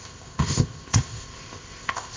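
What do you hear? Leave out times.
A cardstock box being handled on a craft mat: quiet scattered clicks and rustles.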